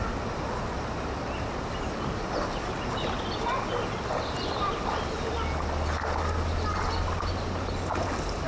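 Outdoor ambience: a steady hiss with scattered short bird chirps and a few sharp knocks between about five and a half and seven and a half seconds in. A low hum comes in about halfway.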